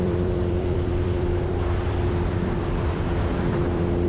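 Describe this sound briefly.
BMW R nineT's 1170 cc boxer twin through an Akrapovič full exhaust, heard from the saddle while cruising at highway speed, with the rush of wind on the microphone.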